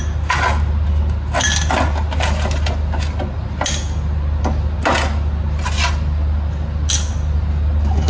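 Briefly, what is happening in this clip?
Scattered clinks and taps of a drinking glass, a glass jar and metal tongs as ice and lemon slices go into the glass.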